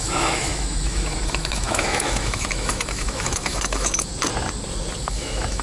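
Small clicks, taps and rustles of hands working a blue PEX water line onto a metal pipe fitting, scattered irregularly over a steady low outdoor background rumble.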